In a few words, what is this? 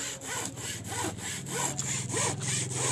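hacksaw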